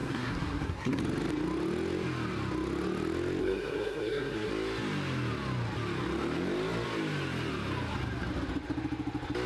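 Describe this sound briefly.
Small dirt bike engine running while the bike swings back and forth on a rope.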